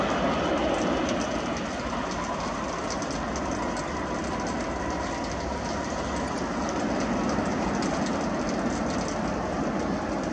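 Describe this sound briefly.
Boeing 767 twin-turbofan jet engines during the landing rollout on a wet runway.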